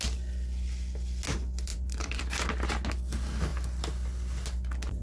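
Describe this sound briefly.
Sticky transfer tape being peeled off a vinyl decal on a plastic bucket: scattered crackles and taps.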